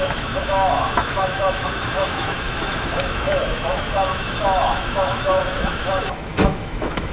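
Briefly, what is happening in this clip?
Busy kitchen sounds.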